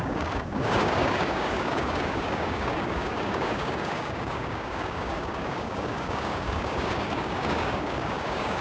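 Wind buffeting the microphone of a vehicle moving along a road, a steady rushing noise with road and traffic noise beneath it.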